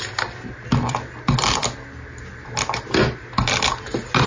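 Cut cardstock pieces being handled and set down on a scrapbook page: a series of short rustles and light taps, the loudest about three seconds in and near the end.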